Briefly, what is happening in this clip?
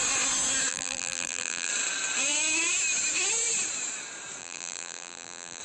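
Small nitro engine of a Traxxas Revo RC monster truck revving up and down over and over as the truck is driven, each rev a quick rise and fall in pitch over a steady high whine.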